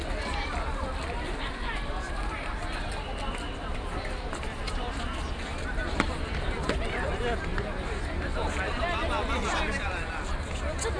the Bund, Shanghai - Tourist places
Traffic Sound, Many tourists, Traveling by boat on the river, And from the sound of people talking, Binaural recording, Zoom H6+ Soundman OKM II